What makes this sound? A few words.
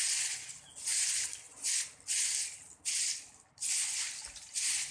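broom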